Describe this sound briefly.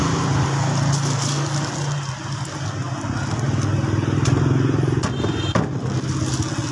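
Steady street traffic with running engines, and now and then a sharp knock of a cleaver chopping roast poultry on a thick wooden block.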